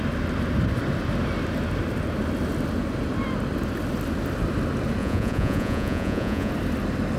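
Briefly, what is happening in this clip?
Steady low rumble of a passing loaded container ship, its engine drone mixed with the rush of its bow wave, with a few brief low bumps from wind on the microphone.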